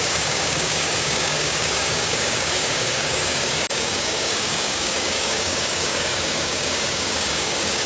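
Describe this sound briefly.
Artificial garden waterfall heard close up.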